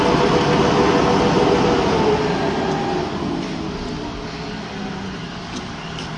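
Industrial overlock sewing head of a four-side quilt-edge sewing machine running at speed with a steady mechanical hum. About two and a half seconds in, its pitch falls and it grows quieter as it slows.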